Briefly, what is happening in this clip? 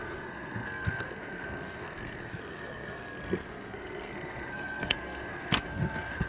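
Fighting a bass from a small boat: a faint steady whine under scattered light knocks.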